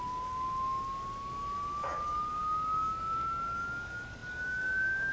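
A 4-ohm loudspeaker playing a sine-wave frequency sweep from a smartphone signal-generator app: a single pure tone rising slowly and steadily in pitch, with a faint click about two seconds in. The sweep is driving an impedance test of the speaker.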